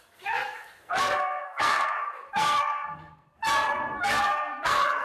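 A dog barking repeatedly: about seven short, loud barks, a little under one a second, with a brief pause midway.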